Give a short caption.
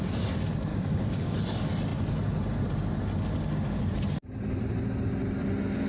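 Steady road and engine noise from a car driving along a highway.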